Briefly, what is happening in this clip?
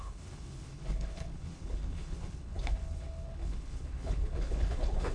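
Brother Luminaire 2 embroidery machine stitching out decorative stitches at speed.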